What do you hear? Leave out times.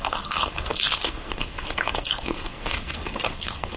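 Close-miked mouth sounds of biting and chewing sticky, foamy marshmallows: a dense run of small wet clicks and smacks.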